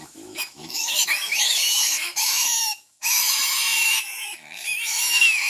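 Domestic pig squealing loudly in long, high-pitched screams, with a short break about three seconds in: the alarm squeal of a pig being caught and handled.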